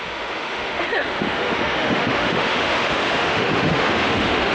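Ocean surf washing onto the beach, its rush swelling steadily louder, mixed with wind buffeting the microphone.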